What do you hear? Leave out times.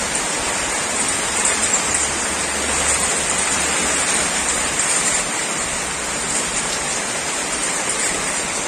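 Heavy rain pouring down steadily on grapevine leaves and trees, an even hiss with no letup.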